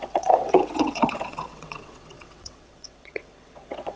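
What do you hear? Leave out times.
Thick green smoothie poured from a blender cup into drinking glasses in two pours.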